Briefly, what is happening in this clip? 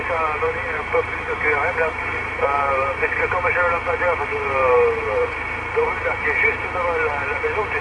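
A man's voice received over a CB radio on lower sideband, coming thin and narrow-band from the set's speaker, with a steady high tone running underneath.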